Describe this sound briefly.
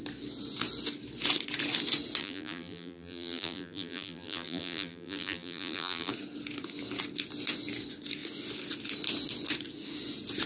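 Plastic gift ribbon crinkling and rustling as it is folded into loops and twisted in the hands, with many small irregular crackles.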